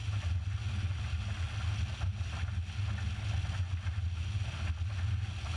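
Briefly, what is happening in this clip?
Motorboat running steadily underway: a constant low engine drone with a hiss of wind and rushing water over it.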